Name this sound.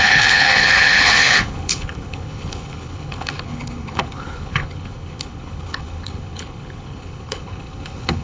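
cordless drill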